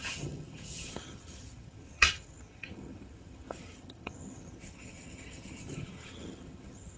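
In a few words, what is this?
pencil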